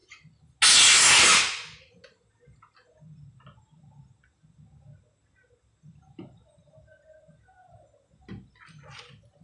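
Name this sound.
drill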